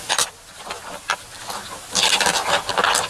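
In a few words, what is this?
clicking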